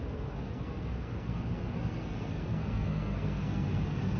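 Low, steady rumble of city traffic, growing louder over the last second or so.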